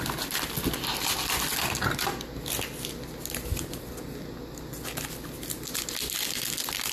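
Foil wrapper of a Topps Chrome trading-card pack crinkling in the hands, with irregular crackles, a quieter spell in the middle, then denser crinkling and tearing near the end as the pack is torn open.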